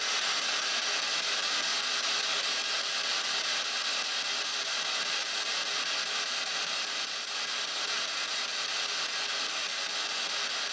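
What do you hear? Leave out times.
Steady hiss of radio static from a P-SB7 spirit box sweeping through radio stations, played through small stereo speakers.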